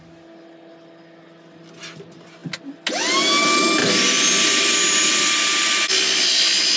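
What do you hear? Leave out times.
A benchtop table saw is switched on after a few light knocks and whines up to speed.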